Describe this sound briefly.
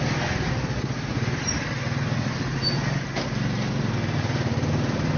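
An engine running steadily nearby, a low even hum with no change in pitch.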